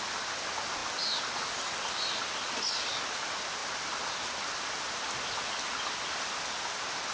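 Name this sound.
waterfall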